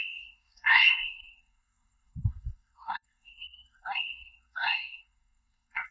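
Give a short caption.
Red-lored amazon parrot calling. It gives three loud squawks.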